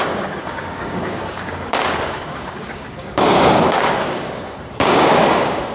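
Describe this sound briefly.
Aerial fireworks bursting overhead.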